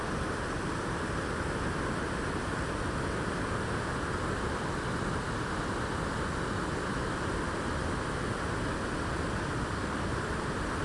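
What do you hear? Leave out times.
River water pouring over a low weir and rushing through the rocky rapids below: a steady, unbroken rush of white water.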